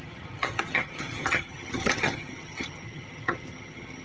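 Dog collars being handled and set down on a wooden table: a handful of sharp clicks and knocks from the metal cobra-buckle hardware, bunched in the first two and a half seconds with one more near the end.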